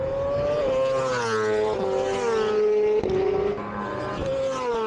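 Racing superbike engines at high revs on track, their pitch stepping down suddenly at gear changes and sliding down as bikes pass, with more than one bike heard at once at times.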